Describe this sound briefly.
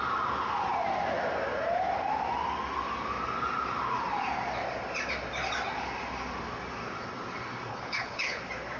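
Emergency vehicle siren in wail mode.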